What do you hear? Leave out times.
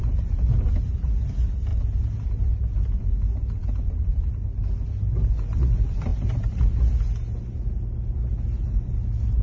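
Steady low rumble of a car driving over a rough unpaved road, heard from inside the cabin.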